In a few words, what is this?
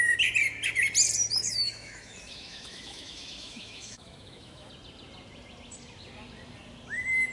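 blackbird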